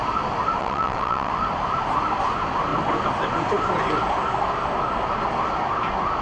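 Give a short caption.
Emergency vehicle siren in a fast yelp.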